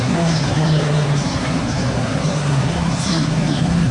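A motor vehicle engine running steadily with a low hum, with short high-pitched sounds recurring every second or so.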